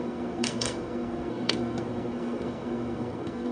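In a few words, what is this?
cordless drill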